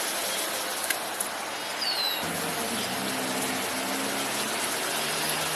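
Outdoor background noise: a steady hiss with a faint low hum that comes in about two seconds in, and a brief high chirp falling in pitch just before it.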